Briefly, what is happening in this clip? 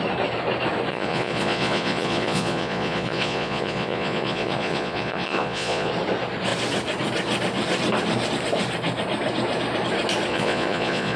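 Wax crayon scratching rapidly back and forth on paper while shading in a sky, a steady rasp of many short strokes.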